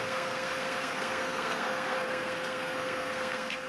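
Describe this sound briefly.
Kärcher WD3 wet and dry vacuum cleaner running steadily, its floor nozzle sucking up muddy water and grit from concrete. A steady motor whine sits over the rush of air.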